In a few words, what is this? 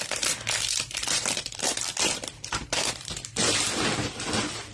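plastic packaging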